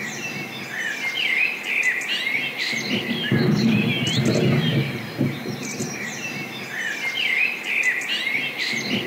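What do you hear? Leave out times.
Birds chirping and twittering continuously, many short calls high in pitch, faint.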